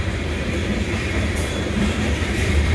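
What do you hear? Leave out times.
Cars of a Norfolk Southern manifest freight train rolling past: steel wheels running on the rails in a steady, deep rumble.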